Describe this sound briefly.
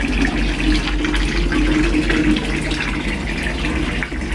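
Thin streams of water pouring from PVC pipe spouts into a backyard fish pond, a steady splashing trickle where the water falls onto the pond's surface.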